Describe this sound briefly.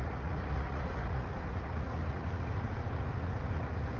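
Heavy diesel engines of a mobile crane and a semi tractor running steadily, a deep even drone with a strong low hum.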